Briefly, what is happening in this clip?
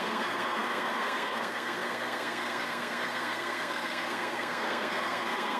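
Valve seat machine's spindle turning a 70-degree bowl hog as it cuts into a cylinder head's valve throat, running steadily with a hum and a slightly wavering level. The cut opens up the throat to take the load off the seat cutter for larger 2.02 valves.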